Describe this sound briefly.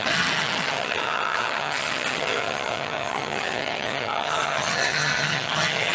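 Balls being kicked and bouncing on a sports-hall floor: several separate thuds that echo around the large hall, over the chatter of a group of young people.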